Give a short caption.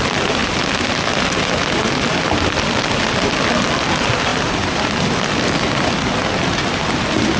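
Steady rain falling, a continuous hiss with a fine patter of drops.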